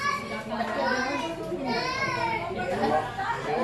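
Children's high voices calling out, rising and falling in pitch, over adults talking.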